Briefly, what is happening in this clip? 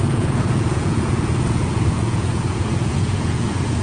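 Passing road traffic.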